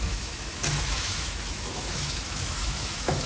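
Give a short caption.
Diced onions and green chili sizzling in oil in a nonstick wok as they are sautéed to soften, with scattered scrapes and taps of a slotted spatula stirring them.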